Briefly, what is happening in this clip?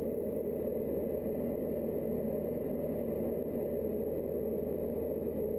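Diamond DA40's piston engine and propeller droning steadily in flight, heard inside the cockpit, with a few steady low hum tones beneath the drone.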